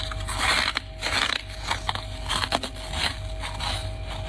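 Freezer frost being crunched close to the microphone: two longer crunches in the first second and a half, then a string of short, sharp crackles.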